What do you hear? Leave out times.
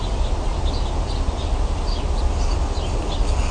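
Small birds chirping: short, high calls scattered throughout, over a steady low rumble.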